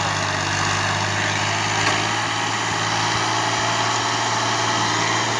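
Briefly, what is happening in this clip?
Old Fiat 480 tractor's three-cylinder diesel engine running steadily under load as it pulls a heavily loaded sugarcane trolley, growing gradually louder.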